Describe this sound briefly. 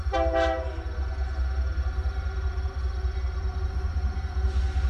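Diesel freight locomotive's air horn.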